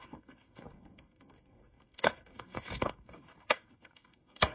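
Cardboard J-slip being slid off a metal steelbook case: paper rustling and scraping, heaviest about halfway through, with a few sharp handling clicks, the last near the end.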